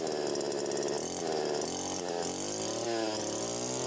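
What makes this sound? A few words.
brush cutter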